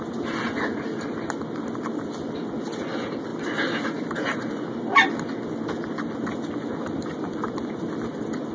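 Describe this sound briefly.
Yorkshire terrier puppy suckling from a feeding bottle: faint, scattered little sucking clicks and smacks.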